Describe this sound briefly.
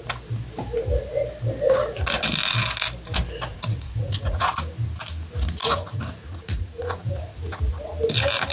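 Small plastic LEGO pieces being handled and pressed together: scattered sharp clicks.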